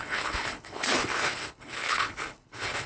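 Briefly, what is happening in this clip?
Shiny metallic gift wrap crinkling and tearing as a small present is unwrapped by hand, in a run of irregular rustling bursts.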